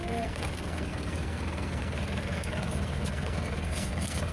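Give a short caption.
Engine and road rumble of a commando jeep on the move, heard from its open rear.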